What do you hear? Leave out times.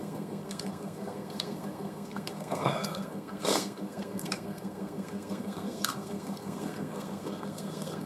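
Fingers mixing rice and curry on steel plates and eating by hand: wet squelching and smacking.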